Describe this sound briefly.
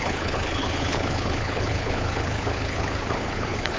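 Tractor engine running steadily while powering the hydraulic tipping of a loaded trolley.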